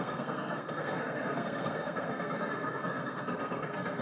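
Steam locomotive sound from a Pacific Fast Mail Sound System II, played through a loudspeaker for an HO-scale steam locomotive: a continuous rush of steam exhaust with a faint, even chuffing pulse.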